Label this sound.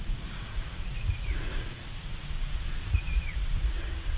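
outdoor ambience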